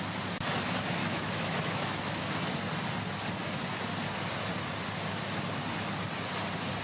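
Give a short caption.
Waterfall: heavy water pouring down a rock cliff in several streams, a steady, dense rush of falling water with no breaks.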